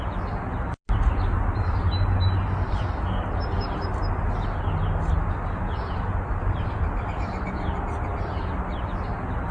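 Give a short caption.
Outdoor ambience: small birds chirping now and then over a steady low rumble.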